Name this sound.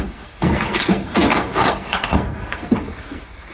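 footsteps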